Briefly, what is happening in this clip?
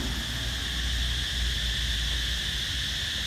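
Steady outdoor ambience: a continuous high-pitched insect chorus, with a low rumble underneath.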